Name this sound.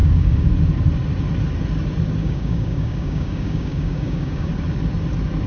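car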